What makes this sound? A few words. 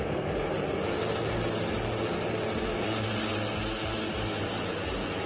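motorcycles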